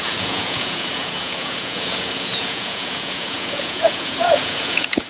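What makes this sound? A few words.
outdoor ambience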